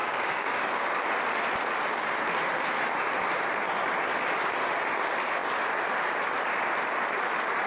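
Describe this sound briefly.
Audience applauding steadily: a large crowd's dense clapping.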